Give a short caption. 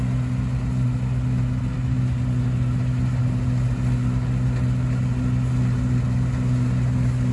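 New Holland TX68 Plus combine harvester, with its 310-horsepower Iveco engine, running steadily under load while harvesting barley, together with a tractor running alongside.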